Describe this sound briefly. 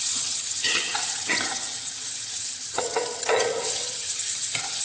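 Parboiled bitter gourd pieces sizzling in hot oil in a pan, the water in them cooking off, while a spatula stirs and turns them.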